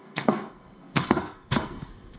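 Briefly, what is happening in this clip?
Metal hand tools clicking and clinking while a spark plug is removed from a Troy-Bilt 4-cycle string trimmer with a socket and ratchet.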